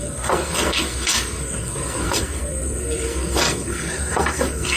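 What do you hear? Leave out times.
Small kitchen knife chopping food, its blade clicking sharply and irregularly against the surface below.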